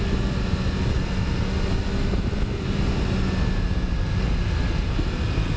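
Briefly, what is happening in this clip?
BMW S1000RR inline-four engine running on light throttle, its note rising and falling gently.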